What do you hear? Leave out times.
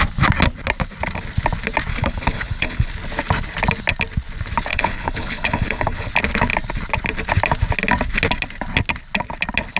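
Scott Genius 740 full-suspension mountain bike descending a rough dirt trail: a constant clatter of knocks and rattles from the bike and camera over bumps, with tyre noise and wind rumbling on the microphone.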